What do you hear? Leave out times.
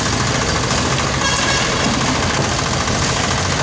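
A small engine runs steadily.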